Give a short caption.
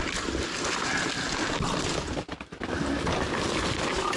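Dense scrub rustling and scraping against a dirt bike and its rider as the bike is moved through the bushes, with irregular crackles of twigs and branches. No steady engine tone is heard.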